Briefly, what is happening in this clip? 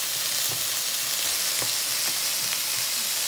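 Sliced celery and carrots sizzling in oil in a hot metal pan, with a steady frying hiss.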